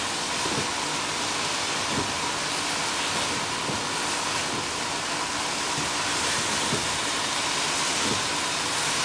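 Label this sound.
frying food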